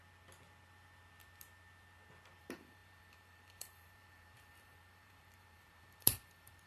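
K'nex plastic construction pieces clicking as a wheel is fitted onto the model car: a few sparse light clicks, then one sharper, louder snap about five and a half seconds in.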